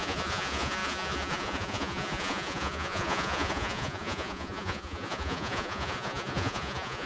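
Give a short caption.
Wind rushing over the microphone of a moving motorcycle at road speed, a steady loud hiss.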